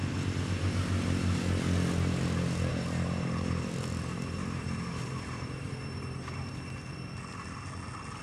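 Engine of a passing vehicle running, swelling over the first few seconds and then slowly fading away.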